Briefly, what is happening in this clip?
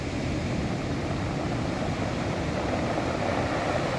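Steady rush of breaking surf and whitewater, with a low rumble underneath.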